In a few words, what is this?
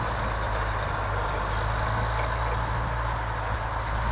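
fire truck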